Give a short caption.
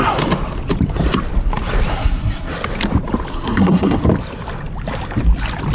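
Choppy sea water slapping and splashing against the hull of a plastic fishing kayak, in uneven surges with short knocks and thumps.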